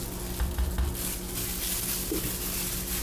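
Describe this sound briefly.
Soft handling noise: plastic gloves rustling and a spatula scraping soap batter from a plastic pitcher, over a steady low hum, with a few light clicks and soft knocks.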